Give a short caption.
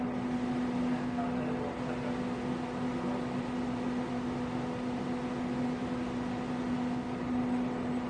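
A 5-axis CNC router running a program: a steady, even machine hum with one strong low tone that holds unchanged.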